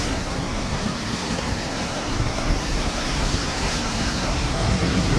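Sea waves breaking against a rock jetty, a steady rush of surf and washing water with a bigger crash and splash near the end.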